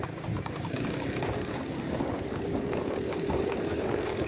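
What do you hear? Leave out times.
Motorcycle engines running steadily as they ride along at road speed.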